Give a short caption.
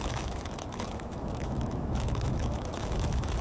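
Gusty wind buffeting the microphone: a low rumble that swells and fades, with scattered sharp ticks and crackles over it.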